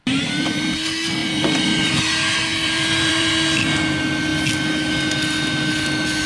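Shop vacuum starting about a third of half a second in and running steadily, its motor whine rising briefly and then holding, while the hose sucks up rust flakes and debris from around a car's fuel pump access hole.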